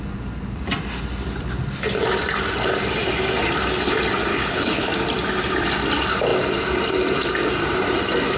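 Water running: a steady rush that starts about one and a half seconds in and stops about a second and a half before the end.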